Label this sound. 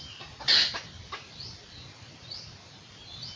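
bird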